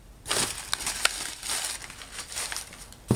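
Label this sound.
snack wrapper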